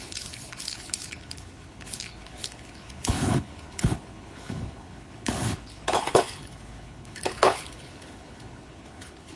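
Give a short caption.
Light scratchy rustling of paper stencil pieces being peeled and lifted off a spray-painted canvas.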